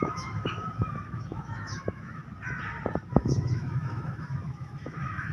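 Birds calling here and there over faint background noise, with a few light clicks and knocks.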